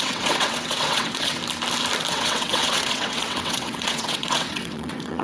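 A crinkly plastic snack bag being handled and squeezed in the hands, rustling and crackling steadily.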